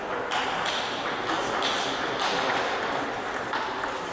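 Table tennis ball clicking off bats and the table in a serve and rally, sharp ticks about twice a second, over the murmur of a hall.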